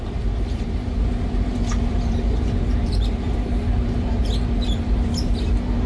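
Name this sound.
rumble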